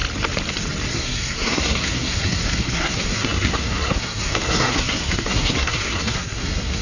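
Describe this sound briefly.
Wind rushing over the microphone and rolling noise from riding fast downhill, with a few brief knocks.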